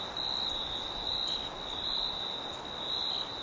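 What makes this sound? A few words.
cricket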